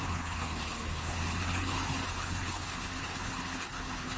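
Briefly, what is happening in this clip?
Heavy diesel engines of a Hyundai excavator and wheel loader running steadily, a low drone with a few faint knocks.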